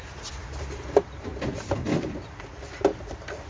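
Hard plastic air-intake duct of a BMW E90 being handled: rubbing and knocking, with two sharp clicks about half a second in and about two and a half seconds in, over a steady low rumble.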